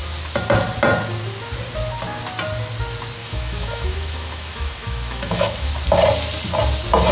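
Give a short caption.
Minced garlic sizzling in hot olive oil in a frying pan, with a steady hiss. A wooden spatula stirs it, scraping and knocking against the pan at irregular moments.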